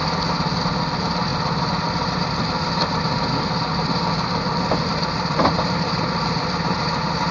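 Steady mechanical hum, like an engine idling, with a few faint knocks.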